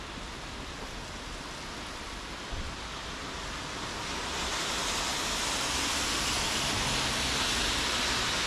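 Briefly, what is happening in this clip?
Traffic on a rain-wet street: a steady hiss of rain and tyres on wet road over a low engine rumble.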